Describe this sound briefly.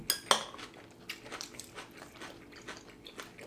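People chewing food at a table, with scattered clicks of chopsticks against bowls and plates.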